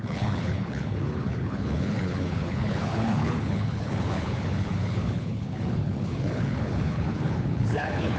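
Several small pit bike engines running at race pace together around a dirt track, a dense, steady engine noise with no single bike standing out.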